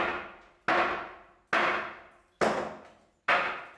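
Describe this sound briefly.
Hammer blows.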